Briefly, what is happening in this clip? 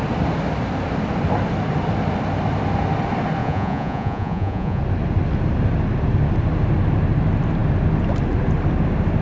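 Steady rushing noise with a thin, even whine.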